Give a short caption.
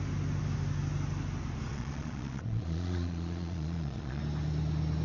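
Lifted Chevrolet Silverado 2500HD pickup's engine running with a steady low drone.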